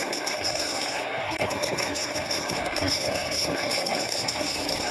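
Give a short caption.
Belt-driven wood lathe running while a turning chisel scrapes and cuts into a spinning guava-root blank: a steady rasping scrape over the machine's constant hum.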